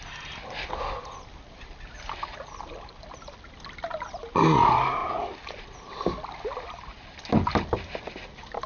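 Water trickling and sloshing around a kayak as the paddle is worked during the fight with a hooked fish. About halfway there is a short loud vocal grunt, and a few sharp knocks come later, near the end.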